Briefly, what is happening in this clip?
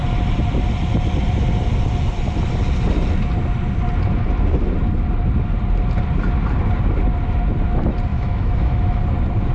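Bicycle riding at speed: a steady rush of wind over the microphone with tyre and road rumble and a steady hum.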